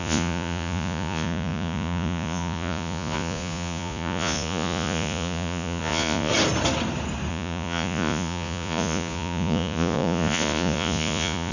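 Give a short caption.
Hitachi crawler excavator's diesel engine running steadily while working, with several sharp clanks and scrapes as the steel bucket digs into and drops sand and gravel.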